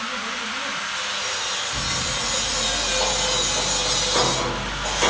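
Hydraulic car parking lift's power unit running: a loud hiss that starts suddenly, joined about one and a half seconds in by a low steady motor hum, as the lift raises its platform.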